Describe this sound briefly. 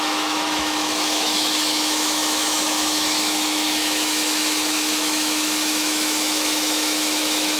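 An electric blower motor runs steadily and loudly, with a constant hum and a rush of air.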